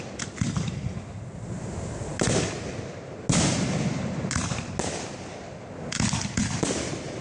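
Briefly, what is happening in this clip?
Fireworks display: aerial shells bursting one after another in a quick series of sharp bangs, with stretches of high crackling hiss between them.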